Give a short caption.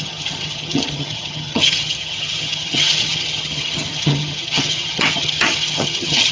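Spatula stirring and scraping sabudana khichdi around a metal kadai over a light sizzle of frying.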